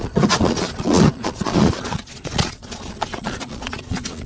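Masking tape being pulled off the roll and pressed around a headlight's chrome ring and housing: irregular rustling and short ripping sounds, loudest about a second in.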